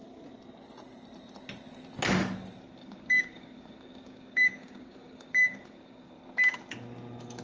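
Microwave oven door shut with a thud, then four short keypad beeps about a second apart as the cook time is entered and started. Near the end the oven starts running with a steady low hum.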